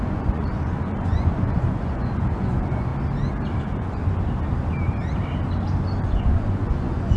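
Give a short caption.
Light rain falling steadily.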